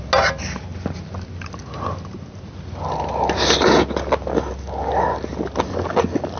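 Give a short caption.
Close-miked eating: chewing and crunching of spicy black-bean instant noodles with green onion kimchi and fried egg, with many small mouth and chopstick clicks and several louder slurps of noodles. Chopsticks stir and scrape the last noodles in the metal pan.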